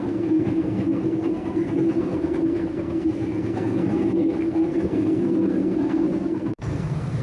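Steady rumble and hum of a moving passenger train heard from inside a carriage. It cuts off abruptly about six and a half seconds in, giving way to a different steady background noise.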